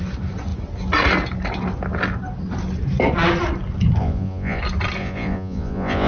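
A steel spoon scoops biryani rice from a metal pot and tips it onto a steel plate, scraping softly against the metal several times. About two and a half seconds in comes one sharp metal-on-metal clink.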